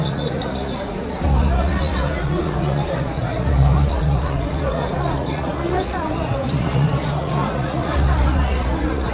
拱天宮, 苗栗縣通霄鎮 - people crowded in the alley
In the temple, people crowded in the alley